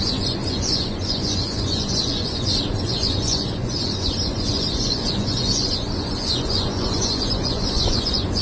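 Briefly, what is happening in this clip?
A dense chorus of many small birds chirping high and fast in the trees, unbroken throughout.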